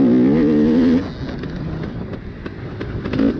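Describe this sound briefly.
Dirt bike engine heard from on board, revving up and down with the throttle.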